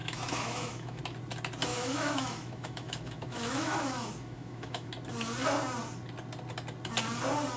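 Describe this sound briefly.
Typing on a computer keyboard: quick, irregular key clicks.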